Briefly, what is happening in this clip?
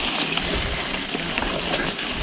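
Mountain bike ride noise on an action-camera microphone: wind rumbling on the mic, with tyres on the trail and small rattles and clicks throughout.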